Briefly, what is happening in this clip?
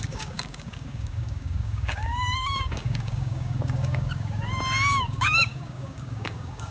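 A young macaque squealing.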